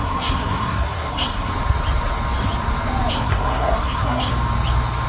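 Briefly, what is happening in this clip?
Battery-powered bubble machine running.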